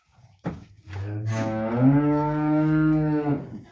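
Two-year-old pied Simmental-type bull lowing: one long low moo of about two and a half seconds that starts about a second in, steps up in pitch halfway through and holds. A brief knock comes just before it.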